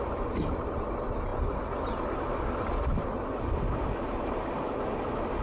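Steady rumble of an electric scooter rolling along a paved bike path, wheels and deck running over the surface, with a sharp rattle about half a second in and a few low knocks over bumps in the middle.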